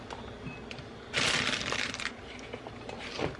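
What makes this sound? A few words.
plastic bag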